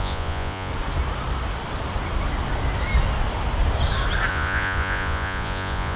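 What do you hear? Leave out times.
Park ambience: small birds chirping throughout over a steady low rumble, with ducks calling in three short bursts.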